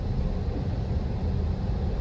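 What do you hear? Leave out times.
A car driving over a rough, snow-rutted road: a steady low rumble of engine and tyres.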